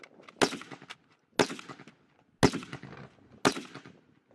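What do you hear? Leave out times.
Close-range rifle fire from carbines.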